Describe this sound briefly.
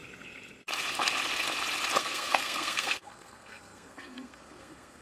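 Whole fish frying in hot oil in a wok.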